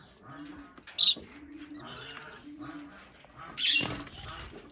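Budgerigars chattering and chirping, with a sharp chirp about a second in. About four seconds in comes a burst of wing-flapping and a call as one budgie lunges aggressively at another.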